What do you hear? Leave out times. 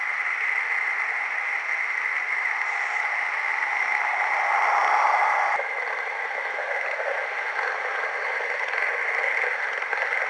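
Running noise of an H0-scale model train heard from a camera riding on the track.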